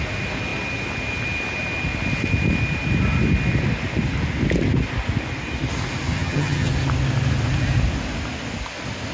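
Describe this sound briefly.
Outdoor ambience with wind rumbling unevenly on the phone's microphone.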